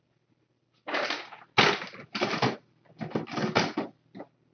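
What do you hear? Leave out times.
A litter box being handled and set up.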